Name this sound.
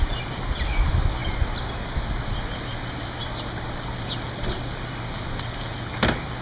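ambience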